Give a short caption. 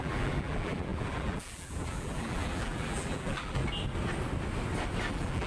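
Steady wind buffeting and road noise on a camera microphone riding along in traffic.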